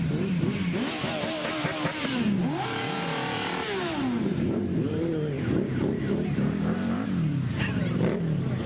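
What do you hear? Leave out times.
A column of motorcycles riding past one after another, engines running and revving.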